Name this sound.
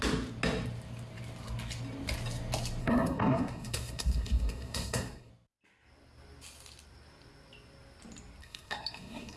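mixing bowl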